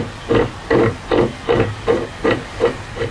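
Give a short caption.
Steel bearing-puller tool being turned by hand counterclockwise on a transmission shaft.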